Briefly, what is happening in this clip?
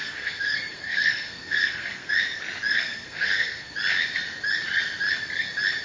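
Rainforest wildlife sound in three parts. First a steady high insect drone with a few chirps.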